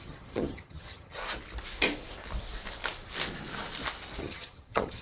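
Hands handling a cardboard trading-card box, with a few light taps and scrapes spread through.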